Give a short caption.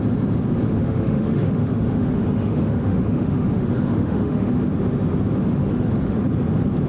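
Cabin noise inside a Boeing 767-300 while it taxis: the engines at taxi power and the airflow give a steady, even rumble with a faint steady high whine above it.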